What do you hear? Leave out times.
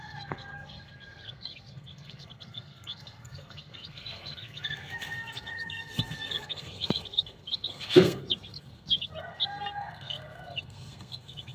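A flock of young chicks peeping constantly: many short, high, rapid cheeps overlapping, with a few lower, longer calls now and then.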